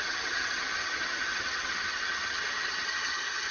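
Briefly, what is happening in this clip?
Angle grinder with an abrasive disc grinding into a rusty steel truck frame, running steadily under load and throwing sparks.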